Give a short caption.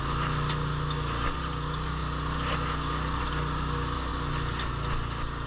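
Turbocharged Polaris RZR side-by-side running at a steady speed, its engine droning evenly, with scattered short knocks and rattles from the ride.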